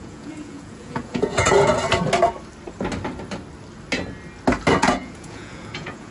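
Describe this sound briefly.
Metal cooking utensils knocking and scraping: a slotted skimmer clinking against a metal tray and pot as cooked rice is scooped out. The knocks are scattered.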